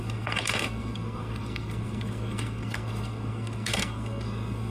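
Metal clicks and rattles of a 3 mm T-handle allen key meeting the fender screw on an electric scooter's front wheel. A quick cluster of clicks comes about half a second in and a couple more near four seconds, over a steady low hum.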